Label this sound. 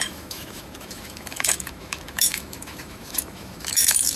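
metal parts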